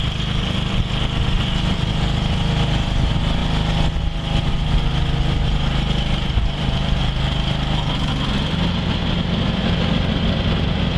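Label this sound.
lawn tractor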